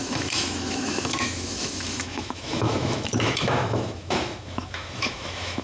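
Scattered light metal clicks and clinks of a non-ratcheting wrench being fitted and repositioned on a tight cylinder head bolt of a Suzuki DR-Z400SM engine, with a busier run of knocks a little past the middle.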